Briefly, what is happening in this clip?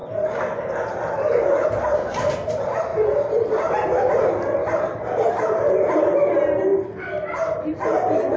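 Dogs in a shelter kennel barking and yipping over one another in a continuous din.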